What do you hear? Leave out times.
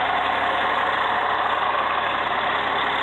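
Caterpillar 3176 inline-six diesel in a Ford L9000 truck idling steadily, heard up close at the open engine bay.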